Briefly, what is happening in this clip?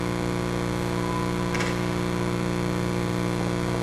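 Steady electrical mains hum with a few faint clicks scattered through it.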